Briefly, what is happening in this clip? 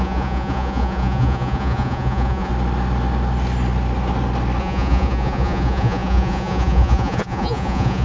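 Piper PA28-161 Warrior II's four-cylinder Lycoming engine and propeller running steadily, heard from inside the cabin on landing approach.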